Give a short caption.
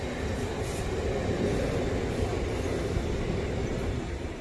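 Intermodal freight wagons rolling past on the track: a steady rumble of steel wheels on rails with a few sharp clicks.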